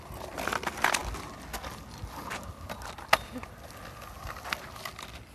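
Small hard wheels of a four-wheeled kick scooter rolling over asphalt: a low rumble with scattered clicks and knocks, the sharpest about three seconds in.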